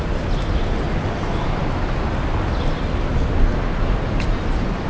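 Outdoor city street ambience: a steady, even rumble and hiss, with one sharp click about four and a half seconds in.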